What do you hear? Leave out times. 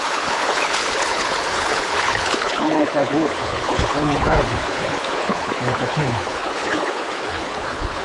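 Shallow rocky stream running over stones, a steady rush of flowing water.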